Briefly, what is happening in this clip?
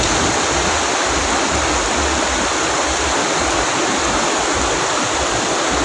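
A shallow, fast mountain stream rushing over a wide gravel and cobble bed: a steady, even rush of water.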